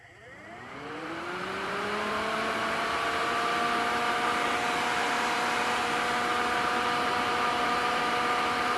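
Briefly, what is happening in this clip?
A click as the fan relay switches on when the heated 185-degree temperature switch closes.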